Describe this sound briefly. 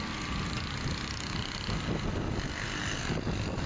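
Motorcycle engines running and wind buffeting the microphone while riding along a road, a steady rumbling road noise.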